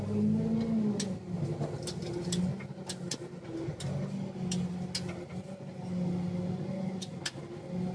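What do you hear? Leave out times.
A machine's engine running and changing speed, its pitch gliding up and down with brief dips, with scattered sharp clicks.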